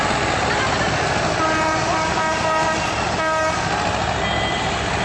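Tractor engine running close by. About a second in, a horn sounds on one steady pitch for about two seconds, with a brief break near the end.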